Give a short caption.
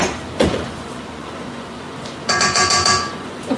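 Metal kitchen utensils handled: a couple of light knocks.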